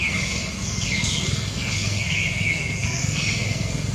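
Birds calling in short, repeated falling notes, several a second and overlapping, over a steady low rumble.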